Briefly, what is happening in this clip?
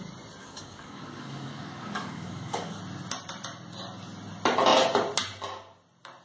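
Metal utensils clinking and tapping against a kadai of frying oil.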